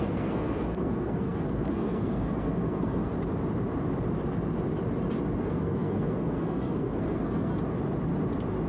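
Steady rumble of cabin noise inside an Airbus A320neo in flight: engine and airflow noise, even in level with no change in pitch, heaviest in the low range.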